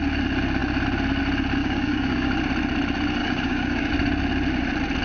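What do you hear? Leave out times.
Single-cylinder engine of a 1930 Terrot 350 HST motorcycle running steadily at low revs, with other vintage motorcycle engines running around it.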